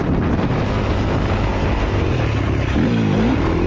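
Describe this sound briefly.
450cc four-stroke motocross bike engine heard on board, revving up and falling back over and over as it is ridden hard around a dirt track.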